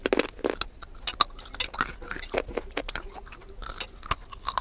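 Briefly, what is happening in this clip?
Close-miked crunching and chewing of a dry, chalky edible clay bar: dense, sharp, crackling snaps as it is bitten and ground between the teeth, with wet mouth sounds between them.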